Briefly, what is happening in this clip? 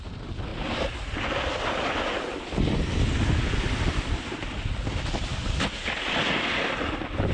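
Wind buffeting the microphone in uneven gusts, a low rumble over a steady rushing hiss.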